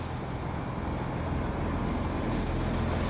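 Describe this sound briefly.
Diesel engines and wheels of a Great Western Railway Turbo diesel multiple unit (Class 165/166) drawing into the platform, growing louder. After a brief break, a unit's engines run steadily.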